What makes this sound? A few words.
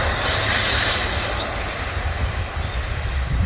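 freight train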